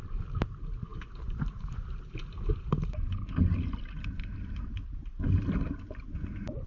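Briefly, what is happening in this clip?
Water rumbling and sloshing around an underwater camera, heard through the water.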